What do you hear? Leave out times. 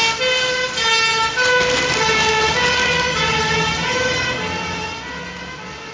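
Emergency vehicle siren sounding with a two-note back-and-forth pattern.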